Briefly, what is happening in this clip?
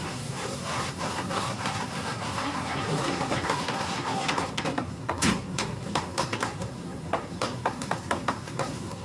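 Metal spoon stirring and scraping grated onion in an aluminium frying pan on a gas burner, over a steady low kitchen hum.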